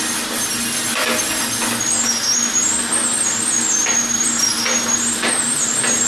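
Masking tape being pulled off the roll in short rasping strips, about five times, as it is laid along a board's edge. A steady low hum lies underneath.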